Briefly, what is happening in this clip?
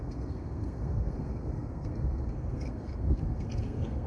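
Spinning reel being cranked to retrieve a lure, with faint scraping ticks from the reel over a steady low rumble.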